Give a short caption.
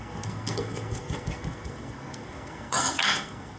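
Light clicks and taps of a plastic pry tool and fingers against an opened smartphone's frame and battery.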